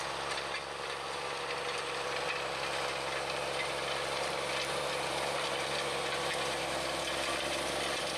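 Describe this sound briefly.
Claas Xerion 3300 tractor engine running steadily under load while pulling a Köckerling cultivator through the soil, with a few sharp clicks. It gets steadily louder as the tractor approaches.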